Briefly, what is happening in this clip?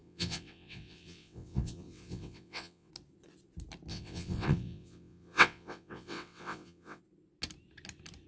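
Irregular clicks, knocks and thunks of metal parts being handled: crimp dies and jaw parts of a Milwaukee M18 cordless crimper being removed and fitted, with a few short scrapes, and the tool bumped and turned over on the bench.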